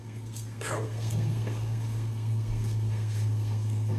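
A steady low hum with a few light clicks and knocks scattered through it as a person gets up from a chair and moves away.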